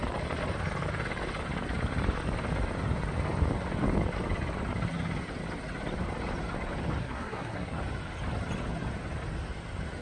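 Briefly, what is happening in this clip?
NH90 military helicopter flying low and hovering, its main rotor beating rapidly over the steady engine noise.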